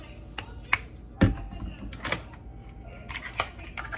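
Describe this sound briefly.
Irregular clicks, taps and knocks of bottles, caps and a glass blender jar being handled on a kitchen counter.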